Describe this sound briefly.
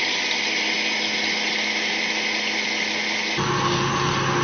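KitchenAid Classic stand mixer running its wire whip through heavy cream to make whipped cream.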